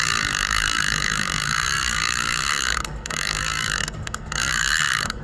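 Old conventional fishing reel's clicker buzzing steadily as a shark takes line and runs with the bait, stopping abruptly for brief moments several times in the second half.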